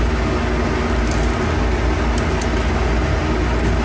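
Steady low background hum, with a few faint brief crinkles as the paper backing is peeled off small clear acrylic pieces.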